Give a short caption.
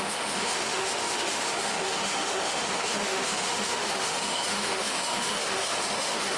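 John Deere 336 small square baler running steadily as it picks up and bales hay, a loud continuous mechanical noise, with the John Deere 3020 tractor's engine running under it.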